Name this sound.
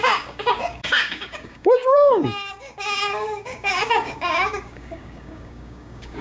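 laughter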